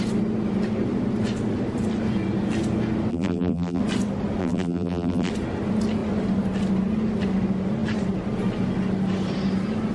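Steady low hum of supermarket refrigerated display cases, with scattered light clicks and taps over it.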